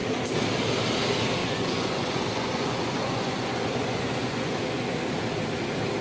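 Bus engine running with a steady, even drone.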